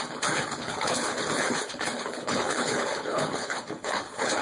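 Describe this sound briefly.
Empty dog food bag crinkling and rustling as a small dog moves around inside it, pushing it across carpet.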